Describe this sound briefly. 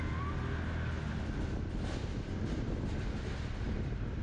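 Side-by-side UTV engine running steadily as it drives over rough pasture.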